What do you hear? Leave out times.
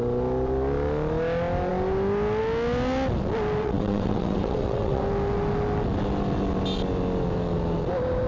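Honda CBR1000RR superbike's inline-four engine accelerating hard through the gears.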